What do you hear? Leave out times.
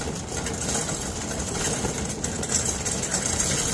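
Shopping cart rolling across a store floor, its wheels and wire frame giving a steady rattling rumble.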